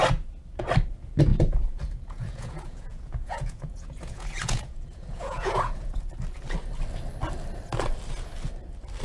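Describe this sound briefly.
A trading-card hobby box and its foil-wrapped pack being torn open and handled: scattered tearing, crinkling and light clicks of cardboard and foil.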